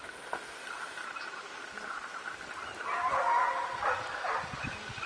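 Hunting dog barking on a rabbit's trail: a stretch of barking starts about three seconds in and lasts about a second and a half.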